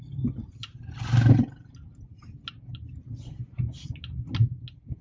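Cabin noise of a Hyundai i10 driving over a rough gravel track: a low engine-and-road rumble with frequent small rattles and clicks from the car as it goes over the bumps, and one loud rushing thump about a second in.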